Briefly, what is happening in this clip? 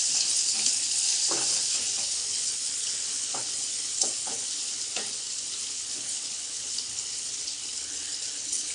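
Chopped onion sautéing in hot oil in a nonstick kadhai, a steady sizzle.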